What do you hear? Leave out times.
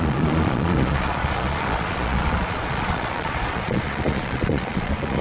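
Racing bicycles sweeping past close by, with wind on the microphone.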